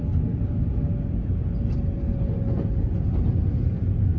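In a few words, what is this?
train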